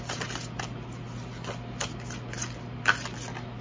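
Tarot cards being shuffled and handled in the hand: a run of short papery clicks and snaps, the sharpest about three seconds in, over a faint steady low hum.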